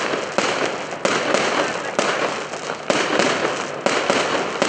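Aerial fireworks bursting overhead: a string of sharp bangs, about two a second at uneven spacing, over a continuous crackling hiss.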